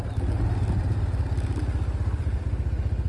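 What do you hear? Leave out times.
Honda ATV engine running steadily at an even speed while the quad is ridden.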